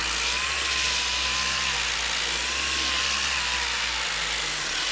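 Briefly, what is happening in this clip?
Power sander running continuously on body filler, a loud steady whirring with a faint tone that wavers slightly in pitch.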